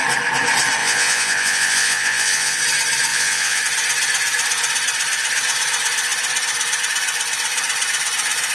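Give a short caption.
A 1-1/8 inch Forstner bit boring into a spinning block of box elder on a wood lathe: a loud, steady cutting hiss with a squealing tone.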